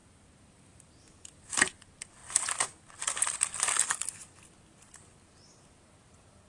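Crackling, crunching noises of a crab meal being broken apart and eaten: one sharp crack about two seconds in, then a dense run of crackles for about two seconds.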